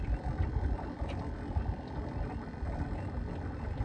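Low, irregular rumble of wind buffeting the microphone, with no engine running.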